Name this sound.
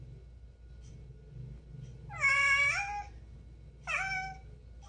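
cat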